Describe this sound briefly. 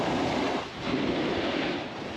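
Wind rushing over the microphone of a POV camera and edges scraping across packed snow on a run down the slope.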